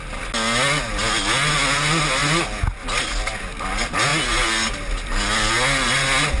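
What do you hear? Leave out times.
Off-road dirt bike engine heard on board as it is ridden hard along a trail, its revs climbing and dropping again and again with throttle and gear changes.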